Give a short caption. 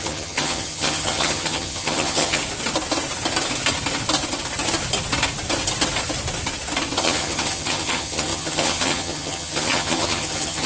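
Steady rain in a night thunderstorm, with many close drops pattering and a low rumble underneath.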